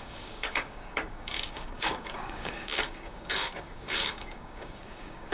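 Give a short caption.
Small hand ratchet with a 4 mm Allen bit clicking in irregular short runs while backing out the fuel-tank mounting bolts, with light metal tool clinks.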